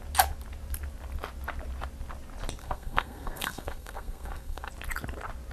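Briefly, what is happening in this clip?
Close-miked mukbang eating sounds: a person chewing mouthfuls of gravy-soaked chicken curry eaten by hand. Irregular wet clicks and smacks of the mouth and fingers run throughout, over a steady low hum.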